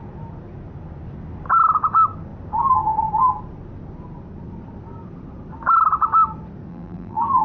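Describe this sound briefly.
Zebra dove (perkutut) cooing.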